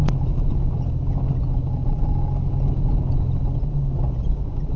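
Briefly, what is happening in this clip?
Vehicle engine and tyres on a rutted dirt trail, heard from inside the cab: a low steady drone that rises and falls as the engine speed changes, over road rumble. Now and then comes a short knock or rattle as the vehicle goes over bumps.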